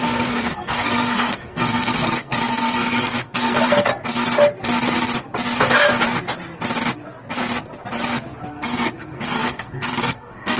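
Electric arc welding on a steel-tube sidecar frame: a steady hiss, broken again and again by short gaps as the arc stops and is struck again, more often in the second half.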